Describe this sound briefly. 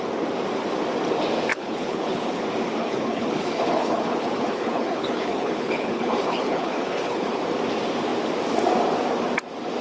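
Steady rain falling with wind, a dense, even rushing noise, broken by a few sharp clicks.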